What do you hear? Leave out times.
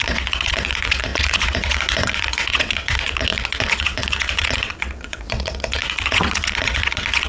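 Typing on a KBDFans Tofu 65 2.0 mechanical keyboard with Alpaca v2 linear switches on an FR4 plate in top mount, DCP Pegaso keycaps, and plate and case foam.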